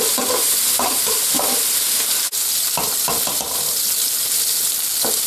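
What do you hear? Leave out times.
Curry-marinated possum legs sizzling steadily as they fry in a frying pan, with a few brief knocks and scrapes of utensils at intervals.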